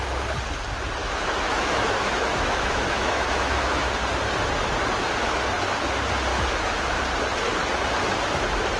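Small rocky forest stream running over stones: a steady rush of water that grows louder about two seconds in, then holds.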